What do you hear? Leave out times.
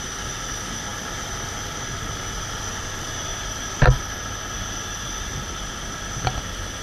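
Steady whine and rumble of a jet airliner and ramp equipment, with several high whining tones held level.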